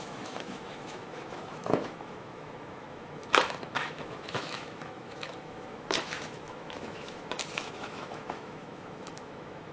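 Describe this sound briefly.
A metal hand scoop digging into a plastic tub of dry, gritty potting mix: irregular crunching scrapes as soil is scooped and tipped into a plastic container, a few strokes louder than the rest.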